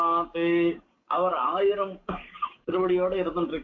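Only speech: a man giving a religious discourse in Tamil, in short phrases with brief pauses.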